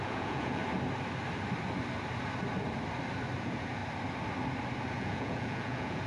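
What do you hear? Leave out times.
SRT Red Line electric commuter train (Hitachi AT100 unit) running at speed, heard from inside the carriage: a steady rumble of wheels on rail and running noise.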